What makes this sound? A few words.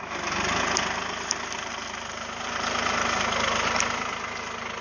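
tractor engine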